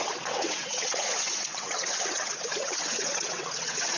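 Feet sloshing and splashing through ankle-deep floodwater, a steady run of small splashes as people wade along a flooded lane.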